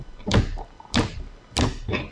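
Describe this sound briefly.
Soft pink fluffy slime being stretched, folded and pressed by hand on a table, giving bursts of crackling and popping as the air bubbles in it burst.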